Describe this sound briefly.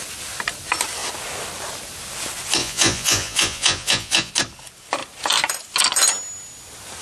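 Hammer tapping out the pin in a Husqvarna 281 chainsaw's chain-brake linkage, metal on metal.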